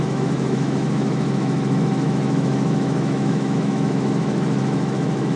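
Steady drone of a helicopter's engine and rotor, heard from inside the cabin during a low approach to land.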